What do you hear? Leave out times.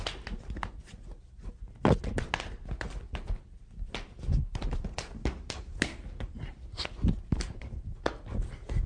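Bare forearms and hands slapping and knocking against each other in a fast Wing Chun attack-and-block drill.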